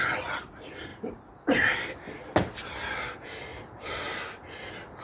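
Hard, heavy breathing of a man exhausted from a long burpee workout: a run of loud gasping breaths in and out. A single sharp thud comes about two and a half seconds in.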